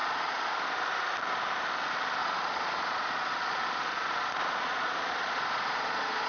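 Schaublin 13 milling machine running steadily, its spindle turning a roughing end mill over a small metal workpiece clamped in the vise.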